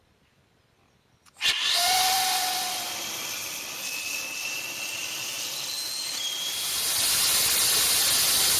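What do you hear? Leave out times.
Gaseous-oxygen/acrylic hybrid rocket motor firing.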